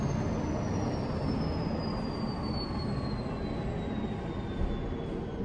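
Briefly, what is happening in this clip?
Airbus H135 air ambulance helicopter's twin turbines and rotor winding down on the helipad after landing: a steady rushing noise with a high whine that falls slowly and evenly in pitch.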